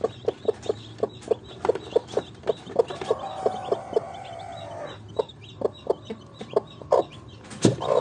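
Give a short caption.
Broody Swedish Flower hen on her nest of hatching eggs, clucking softly.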